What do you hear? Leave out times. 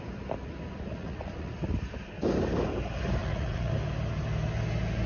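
Street traffic.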